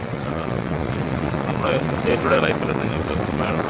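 Wind rumbling steadily on the microphone of a camera riding on a moving road bicycle.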